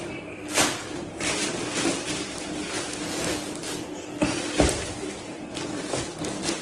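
Irregular rustles and small knocks of someone moving about and handling things, with two sharper thumps about four and a half and five seconds in, over a faint steady hum.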